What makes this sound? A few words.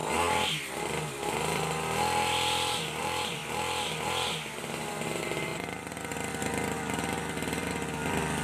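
brush cutter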